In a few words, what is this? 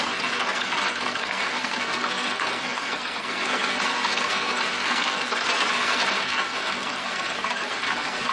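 rain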